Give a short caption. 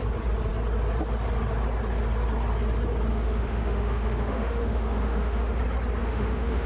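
Steady humming buzz of many honeybees flying around an open hive close to the microphone, over a deep rumble of wind on the microphone.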